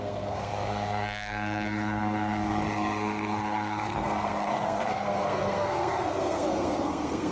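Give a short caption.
Hughes 500 (MD 500) light helicopter's turbine and rotor running hard through a low aerobatic display.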